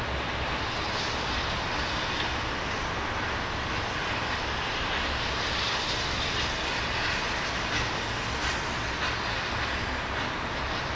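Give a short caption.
Steam-hauled train moving slowly along the line, heard at a distance over a steady low rumble.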